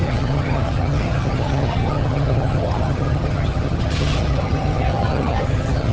Soundscapes > Indoors
Greek ferry boat third class lounge atmosphere 2m
Third-class lounge atmosphere field recording on a ferry boat in the Mediterranean Sea. Engine drone, as well as some passenger voices, can be heard in this Greek ferry boat.
atmosphere, lounge, boat, sounds